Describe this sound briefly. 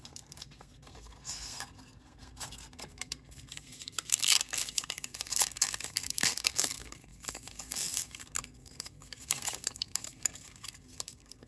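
Crimped plastic wrapper of a 2022 Topps Heritage baseball card pack being torn open and crinkled by hand, with repeated irregular crackling tears.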